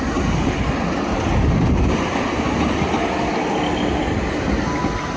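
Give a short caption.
GWR Class 150/2 Sprinter diesel multiple unit running into the station past the platform, its underfloor diesel engines and wheels on the rails rumbling.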